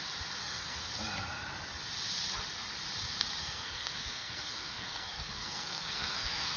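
Carnitas pork and onions sizzling on a steel griddle over hot charcoal: a steady frying hiss, with one small click about three and a half seconds in.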